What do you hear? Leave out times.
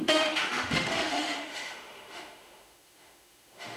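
Handling noise from a mountain bike settling onto its wall hook.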